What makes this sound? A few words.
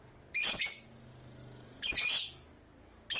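lovebird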